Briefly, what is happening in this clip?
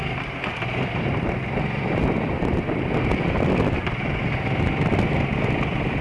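Golf cart driving.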